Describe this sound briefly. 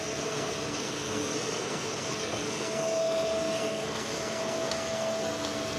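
A cupola furnace's air blower runs with a steady rushing noise and a constant whine.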